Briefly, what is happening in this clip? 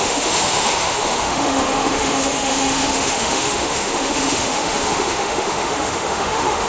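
ICF passenger coaches of an express train rushing past at speed without stopping, the wheels clattering over the rail joints.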